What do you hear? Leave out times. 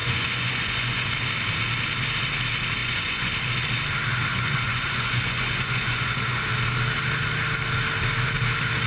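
Inline-four sport motorcycle engine running at highway speed, its note drifting up and down a little with the throttle, under a heavy rush of wind on the camera.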